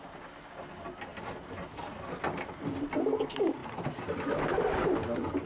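English tippler pigeons cooing: faint at first, then repeated low coos growing louder from about two seconds in.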